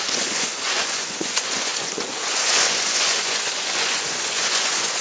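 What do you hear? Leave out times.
Dry fallen leaves rustling and crackling, with scattered small clicks.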